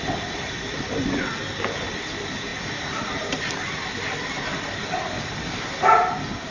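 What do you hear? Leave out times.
Masala paste sizzling in hot oil in a frying pan as it is stirred and cooked down until the oil separates. There is a steady hiss.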